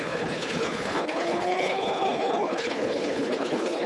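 Wheeled engine rocker covers rolling down a sloped steel chute, giving a steady, loud rumble of small wheels on metal. Over it, a held tone rises slightly from about a second in and drops away before the three-second mark.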